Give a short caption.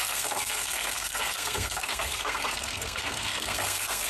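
Hot oil sizzling and bubbling in an electric deep fryer as fries and a floured hake fillet fry in its wire basket, with a few short knocks.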